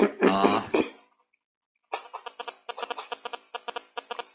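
A short vocal sound, a cough or a brief word, about half a second in; then, from about halfway through, a quick run of key clicks from typing on a computer keyboard.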